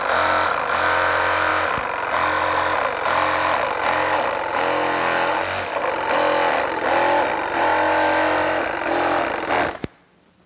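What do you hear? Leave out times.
Milwaukee one-handed reciprocating saw with a jigsaw blade cutting through a plastic motorcycle saddlebag lid along a template.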